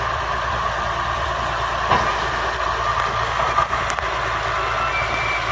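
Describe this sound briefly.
Engine of an old Bucyrus dragline excavator running steadily as the machine swings its boom and bucket. There are a couple of sharp knocks early on and a few brief high tones later.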